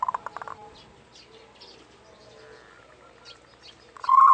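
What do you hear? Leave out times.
Zebra dove (perkutut) giving its 'kerot' call: rapid rattling, staccato cooing phrases.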